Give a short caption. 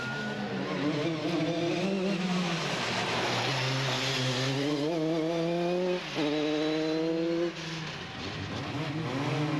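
Single-seater race car engines revving hard, rising and falling in pitch over and over as the cars accelerate and brake through the cones.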